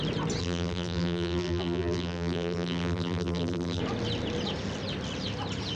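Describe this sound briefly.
A flock of edible-nest swiftlets twittering in rapid, high chirps as they circle outside their swiftlet house, having left it because its roosting-call speakers went silent in a power cut.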